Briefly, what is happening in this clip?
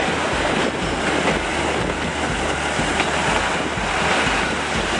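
JR Central KiHa 85 series diesel express train rolling slowly along the platform, its diesel engines running and its wheels clacking over the rail joints in a steady low beat.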